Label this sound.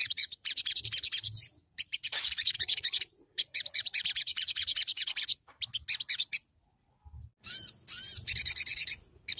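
sunbird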